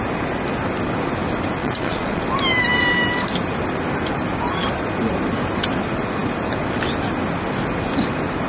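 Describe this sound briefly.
A domestic cat meowing.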